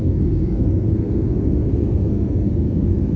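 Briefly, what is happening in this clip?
Jet airliner cabin noise heard from a window seat beside the wing: the engines and airflow make a loud, steady low rumble.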